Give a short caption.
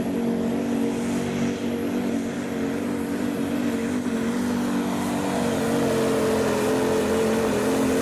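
Turbocharged diesel pulling truck's engine running hard under load as it pulls the sled.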